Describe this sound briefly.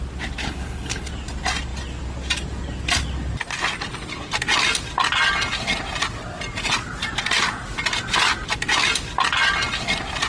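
Chickens clucking.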